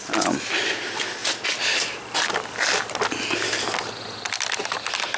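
Rustling and irregular clicking from a hand-held camera being handled and turned around, with a quick run of clicks near the end.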